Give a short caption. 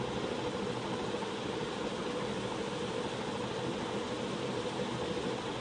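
Steady background noise: an even hiss with a faint hum, like a room fan running.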